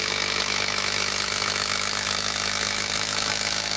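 DeWalt 12V Xtreme brushless impact driver hammering steadily as it drives a long TimberLOK structural screw into a wooden log round.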